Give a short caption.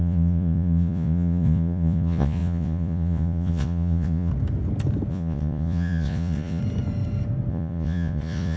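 Refrigerated drink vending machine humming steadily with a constant tone. Several times its bill acceptor gives short whirring squeals as it draws in a dollar bill.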